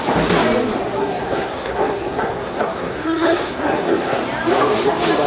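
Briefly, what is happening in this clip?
Indistinct voices talking in the background.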